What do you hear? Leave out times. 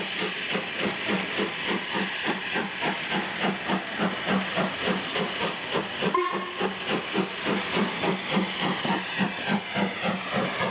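Three-cylinder LMS Jubilee class steam locomotive No. 45596 'Bahamas' approaching under steam, its exhaust beats coming fast and even with a hiss of steam, growing steadily louder as it draws near and passes.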